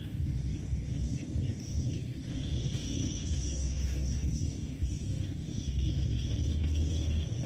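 Outdoor rural ambience: a small creature's high chirping call repeated about once a second, over a low rumble.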